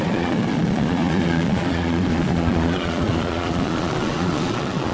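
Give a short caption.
Enterprise push-pull passenger train running through the station without stopping.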